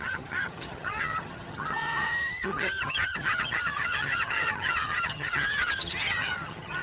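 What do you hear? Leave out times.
Gulls calling.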